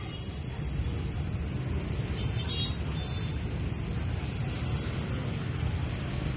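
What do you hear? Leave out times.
Dense motorbike and scooter traffic: many small engines running close by in a steady rumble.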